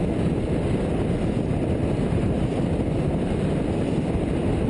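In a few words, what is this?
motorcycle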